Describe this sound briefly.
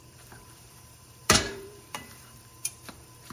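Wooden spoon knocking and scraping in an enameled cast-iron pot while tomato paste is stirred into browned ground meat.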